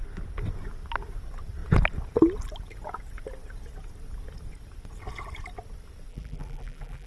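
Water sloshing and gurgling as a dog paddles through a swimming pool, heard from under the water, with a couple of louder knocks about two seconds in.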